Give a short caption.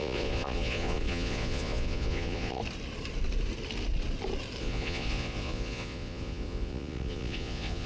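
Mountain bike rolling over a bumpy dirt track, heard from a camera mounted on the bike.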